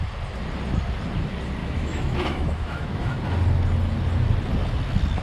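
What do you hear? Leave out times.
Freeway traffic noise: motor vehicle engines running over road noise.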